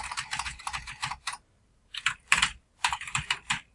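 Typing on a computer keyboard: a fast run of keystrokes, a short pause about one and a half seconds in, then two more quick runs.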